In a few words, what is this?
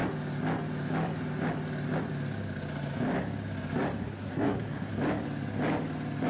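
truck engine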